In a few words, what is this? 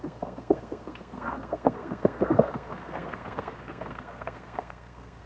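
horse hooves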